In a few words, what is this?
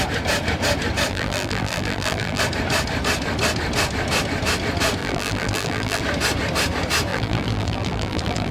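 woodworking machine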